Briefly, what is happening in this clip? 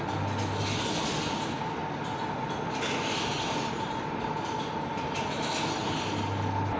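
Nut-and-screw type plano milling machine running.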